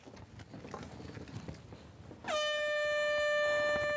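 Handheld canned air horn sounding one loud, steady blast that starts suddenly about two and a half seconds in, after faint rustling.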